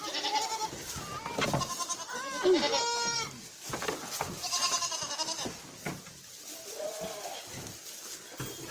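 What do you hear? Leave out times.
Miniature goats bleating.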